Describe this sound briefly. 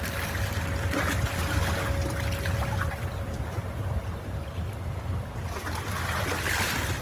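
Steady low engine rumble of a boat, with wind on the microphone and scattered light knocks.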